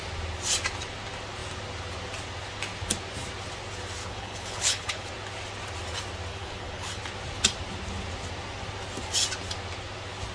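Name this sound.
cards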